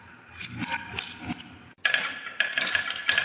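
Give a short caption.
Glass marbles rolling on wooden marble-run tracks, a dense run of quick clicks and rattles as they knock into each other and the wood.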